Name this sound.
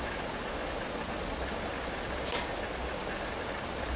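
finger in ear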